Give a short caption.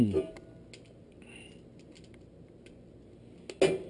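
A few scattered clinks and knocks of metal kitchen utensils and cookware being handled.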